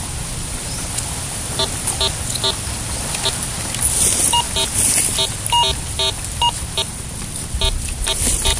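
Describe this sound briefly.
Metal detector sounding short, repeated beeps at one steady pitch as its search coil is swept over a dug hole, the signal of a metal target still in the soil. The beeps come in two runs.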